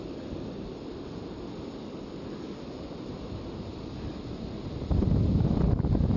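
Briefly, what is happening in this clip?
Wind rumbling on the microphone over waves washing onto the beach.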